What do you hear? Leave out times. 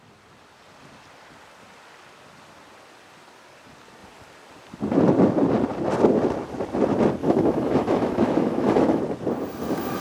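Hokuriku Shinkansen high-speed train passing on an elevated line.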